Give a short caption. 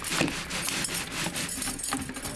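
Stacked metal bangles jingling and clinking on a wrist as soap batter is scraped out of a plastic bucket with a silicone spatula.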